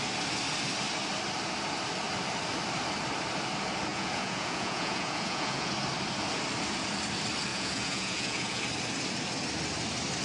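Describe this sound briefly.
BR Class 45 'Peak' diesel locomotive under way, its Sulzer 12LDA28 twin-bank diesel engine running along with the rumble of wheels on the rails, heavily overlaid by wind buffeting on the microphone.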